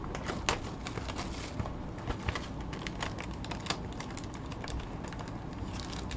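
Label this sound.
plastic wrap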